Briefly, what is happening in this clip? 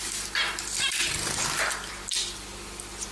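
Hard-boiled egg being cracked and peeled by hand over a bowl: eggshell crackling and clicking in short, irregular bursts, with brief high chirps in the background.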